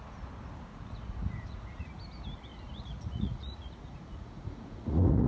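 Low background rumble with a few short bird chirps, then a clap of thunder breaks in suddenly and loud near the end and carries on rumbling.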